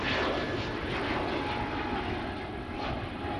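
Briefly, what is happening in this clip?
Airbus A320neo's turbofan engines at take-off thrust: a roar with a high whine that builds as the jet rolls and lifts off.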